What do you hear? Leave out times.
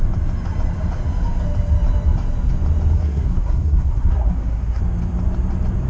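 Steady low rumble of a 2011 Honda Civic's 1.4-litre petrol engine and tyre noise, heard from inside the car while driving.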